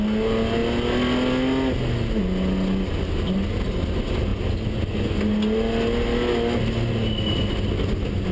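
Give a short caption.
BMW 320/6's straight-six engine heard from inside the cabin, revving hard and climbing in pitch, dropping back and pulling up again several times as the car is driven flat out on a loose dirt stage.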